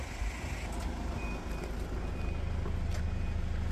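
Forklift running with a steady low rumble, its warning beeper giving a short, faint high beep about once a second from about one and a half seconds in.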